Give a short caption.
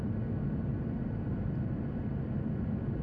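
Steady rumble of a jet airliner heard from inside the cabin, with a few faint steady tones above it.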